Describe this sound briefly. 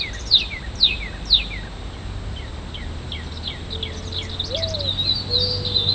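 Small songbirds chirping and twittering in quick runs of short, high notes, over a low background hum.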